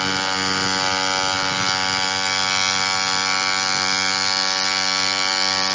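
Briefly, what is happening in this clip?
Milwaukee 5317-21 hammer drill running steadily in hammer mode, pounding a rebar rod into rocky soil through a ground-rod driver bit; the rod sinks steadily into the ground.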